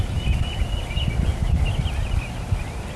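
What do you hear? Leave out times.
A horse's hoofbeats on soft arena dirt, faint and uneven, under a steady chorus of high-pitched chirping.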